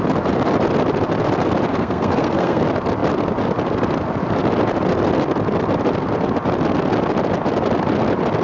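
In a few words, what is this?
vehicle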